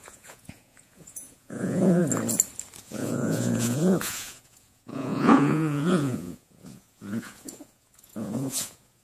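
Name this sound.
dog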